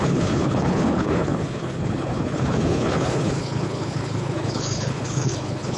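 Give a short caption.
Yamaha Nouvo AT automatic scooter running under way with its small single-cylinder four-stroke engine, mixed with tyre and rattle noise from riding over a gravel track.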